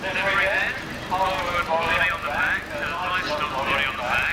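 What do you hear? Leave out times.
A heavy vintage lorry runs as it drives slowly past, with indistinct voices.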